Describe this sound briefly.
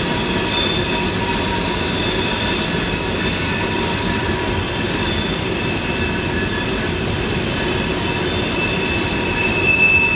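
Long freight train rolling around a sharp curve: a steady rumble of the cars, with high wheel-flange squeal from the wheels grinding against the rail on the curve.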